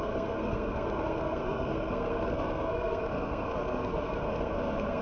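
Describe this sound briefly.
Freshly overhauled motorcycle engine running at a steady cruising speed, heard from on board inside a road tunnel, its note holding one pitch over a low rumble.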